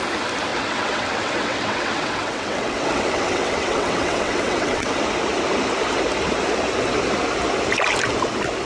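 Shallow creek water running steadily over rocks close by, with a brief sharp sound near the end.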